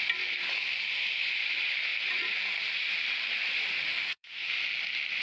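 Eggplant pieces frying in hot oil in a kadai, a steady sizzle, while a metal spatula stirs and turns them. The sizzle breaks off for an instant about four seconds in, then carries on.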